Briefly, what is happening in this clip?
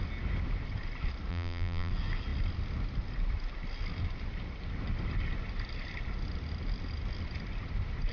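Water sloshing and splashing around a sit-on-top kayak on the open ocean.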